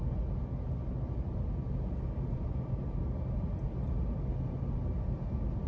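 Inside the cabin of a 2013 Toyota 4Runner cruising at about 65 mph while towing a 4,500 lb travel trailer: steady hum from its 4.0-litre V6 held near 3,000 rpm in fourth gear under load, over a constant road and tyre rumble.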